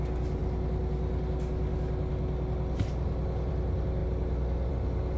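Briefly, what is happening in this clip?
KiHa 40 diesel railcar running along the line, its engine droning steadily under a constant whine, with a few faint clicks.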